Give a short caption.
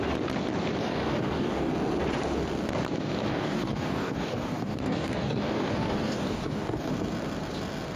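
Aerial fireworks display: a dense, continuous crackle and rattle of shells bursting, with a few heavier bangs standing out.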